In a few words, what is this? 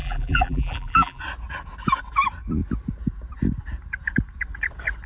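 dog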